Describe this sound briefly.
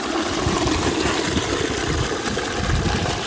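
Milk pouring from a calf milk taxi's dispensing nozzle into a plastic bucket, a steady splashing, gurgling flow.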